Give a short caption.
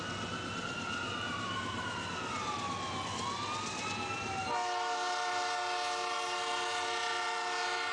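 A Union Pacific locomotive's Nathan P3 three-chime air horn blows three long blasts, taking turns with an ambulance siren wailing up and down in pitch.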